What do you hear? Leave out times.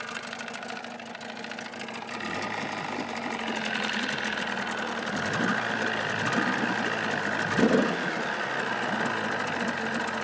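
A 1979 Evinrude 35 hp two-cylinder two-stroke outboard idling steadily with sound-deadening mat lining its cowl.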